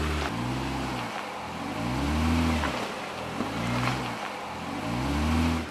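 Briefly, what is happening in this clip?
Jeep Wrangler engine working off-road, its note rising and falling over and over as the driver rides the throttle over ruts and mud.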